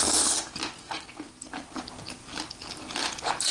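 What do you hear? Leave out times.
Close-miked eating: wet chewing and mouth clicks as pork hock and noodles are eaten.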